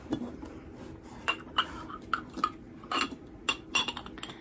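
Ceramic and glass knick-knacks clinking and knocking against each other as they are rummaged through in a box: about eight irregular clinks, the two loudest close together near the end.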